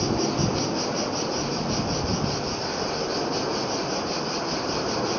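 Insects chirring steadily in a high, finely pulsing band, over a low, even rumble.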